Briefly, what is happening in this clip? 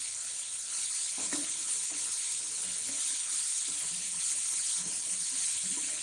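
Sliced onions and chillies sizzling steadily in a non-stick kadai as a wooden spatula stirs and scrapes through them, with a couple of sharp knocks against the pan.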